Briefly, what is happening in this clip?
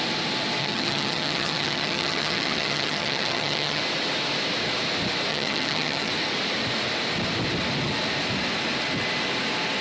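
WashTec gantry car wash machine running, its rotating brushes and water spray scrubbing over a car, making a loud, steady rushing noise with a faint thin whine above it.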